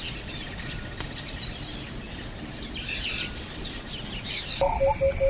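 Nature ambience: small birds chirping over a low, even background rumble. About four and a half seconds in it changes abruptly to steady insect trilling with a rapid, evenly pulsed call.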